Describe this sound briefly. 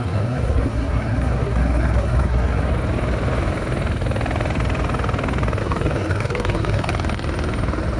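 Helicopter on the ground just after landing, its rotor beating steadily, with a thin high whine that slowly falls in pitch.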